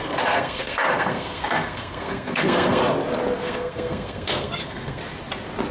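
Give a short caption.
Metal surgical instruments clinking and clattering against a steel tray as they are laid out, with several sharper knocks.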